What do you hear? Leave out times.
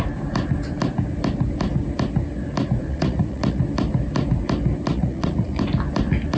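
Buttons on a Yanmar air-conditioner wired remote controller clicking as they are pressed over and over to step through its menus and settings.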